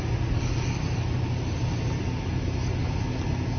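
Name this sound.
elevator button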